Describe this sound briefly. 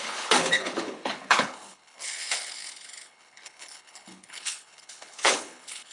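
Kitchen food-prep sounds: dishes, bowls and utensils clinking and clattering.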